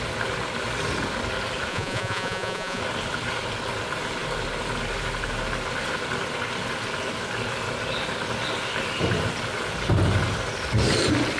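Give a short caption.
Breaded steaks frying in hot oil in a pan, a steady sizzle.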